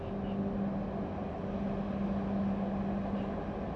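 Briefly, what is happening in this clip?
Steady engine drone with a constant low hum over an even rush of noise.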